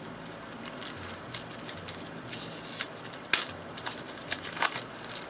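Trading cards and their pack wrapper being handled: light rustling and ticking, with two sharper crackles about three and a half and nearly five seconds in, over a steady hiss.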